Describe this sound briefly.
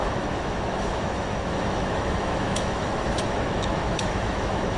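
Steady rushing noise.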